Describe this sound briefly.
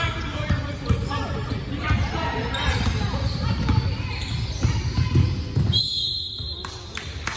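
Basketball bouncing and dribbling on a hardwood gym floor amid shouting voices, echoing in the large hall.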